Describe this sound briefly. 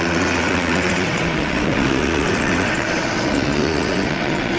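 Large wheel loader's diesel engine running under load, its pitch rising and falling as it revs.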